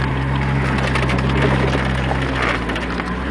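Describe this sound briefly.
Jeep engine pulling steadily off-road, heard from inside the cab.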